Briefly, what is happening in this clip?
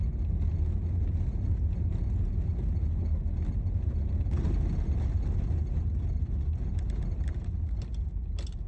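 Car driving on a country dirt road, heard from inside the cabin.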